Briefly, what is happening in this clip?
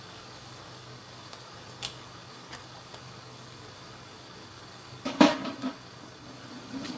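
Spinach and onions sizzling steadily in a frying pan, broken by several sharp clicks of eggs being cracked against the pan and utensils knocking on it.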